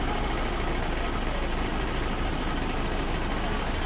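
A vehicle engine running steadily, a constant low rumble under even traffic noise.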